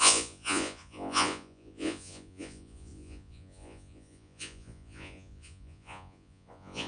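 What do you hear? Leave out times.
Close-miked eating.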